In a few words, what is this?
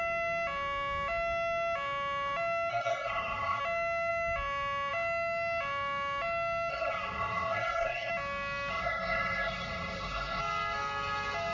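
crossing siren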